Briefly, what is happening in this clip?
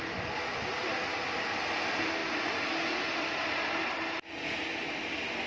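Roadside misting fan running: a loud, steady hiss of blown air and water spray from its nozzles, with a faint motor hum underneath.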